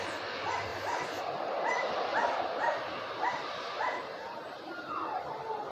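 A dog barking repeatedly in high-pitched yaps, about two a second.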